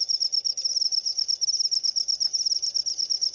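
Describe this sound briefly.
Cricket chirping in a steady, high, unbroken trill of fast pulses.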